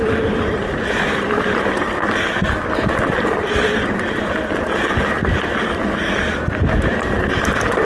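Mountain bike rolling along a dirt trail: steady tyre and riding noise with many scattered knocks and rattles from bumps, and wind buffeting the microphone.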